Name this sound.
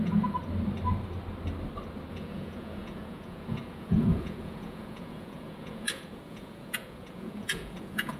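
car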